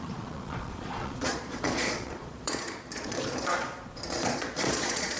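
A cat playing at a cardboard scratcher toy with a plastic ball track: irregular scraping and rustling, with sharp clicks about two and a half and three and a half seconds in and a longer rasping scrape near the end.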